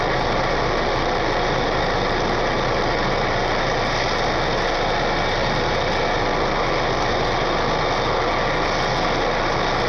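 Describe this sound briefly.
Medical helicopter's turbine engines and rotor running steadily while it sits on the ground, readied for takeoff.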